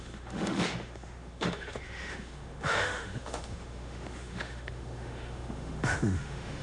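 Papers being shuffled and desk items handled while someone rummages through a desk: a series of short rustles and light knocks, several in the first half and two more near the end, over a low steady hum.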